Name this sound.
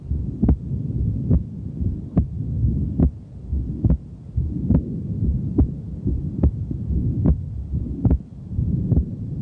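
heartbeat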